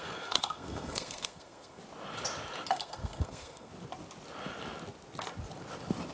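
Wiring harness being handled and laid onto an outboard powerhead: soft rustling of wires and plastic looms with scattered small clicks and knocks.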